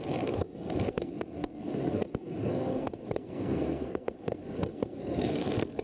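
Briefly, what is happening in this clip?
Aerial fireworks display.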